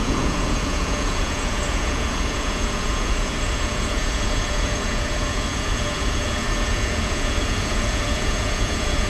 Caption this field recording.
sitting on a small hill in the back of the Mediapark buildings, listening to trains and their echos reflecting from the walls. besieds that, warm summer evening ambience. (Sony PCM D50, DPA4060)